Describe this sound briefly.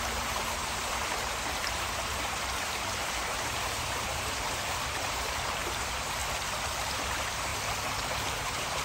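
Creek water running steadily: an even rushing hiss with no breaks.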